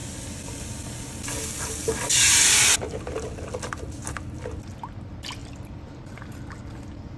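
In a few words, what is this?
sizzling food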